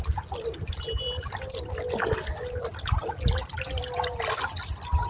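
Water trickling and bubbling, with irregular drips and gurgles.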